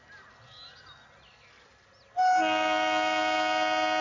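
Electric local train's horn giving one long, steady blast that starts suddenly about halfway through, several tones sounding together. Faint bird chirps are heard before it.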